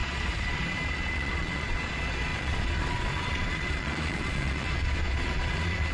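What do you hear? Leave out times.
Helicopter cabin noise with the side door open.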